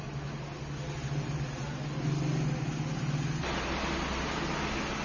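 Steady low mechanical hum, which gives way about three and a half seconds in to a louder, broader rushing noise over a slightly higher steady hum.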